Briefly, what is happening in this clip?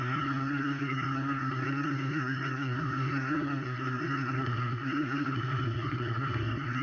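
Invertix 3D quadcopter's electric motors and propellers running steadily as it hovers, heard from the camera strapped to the drone, a layered whine and drone whose pitch wavers slightly as the motors adjust.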